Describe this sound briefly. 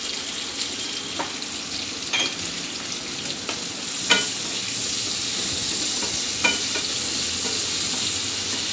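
Chopped small onions (shallots) sizzling as they fry in oil in a wok, with a few sharp clicks.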